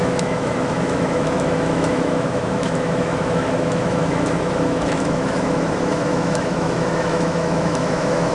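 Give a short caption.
Gas-fired grill burning under skewered squid: a steady hiss with a constant mid-pitched hum, a few light ticks of utensils on the grate, and faint voices in the background.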